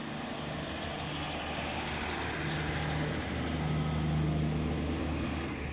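Class 150 Sprinter diesel multiple unit moving past on its underfloor diesel engines, a steady low engine drone growing louder to about four seconds in, then cutting off sharply near the end as the unit goes by.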